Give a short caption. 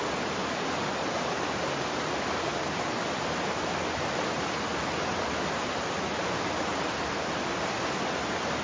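Waterfall rushing steadily, water pouring down a rock face and plunging into a pool.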